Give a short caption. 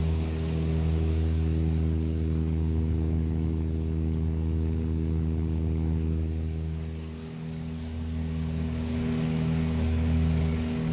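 Small propeller airplane's engine and propeller droning steadily, heard from inside the cabin, the low hum wavering in a slow, regular rise and fall.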